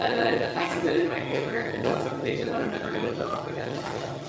E Washington St, Ann Arbor, MI, USA - Literati coffee shop, 10am Saturday morning